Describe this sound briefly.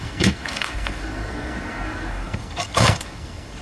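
Clicks and knocks of the grinder's plastic rear housing and brush cover being handled and fitted back together.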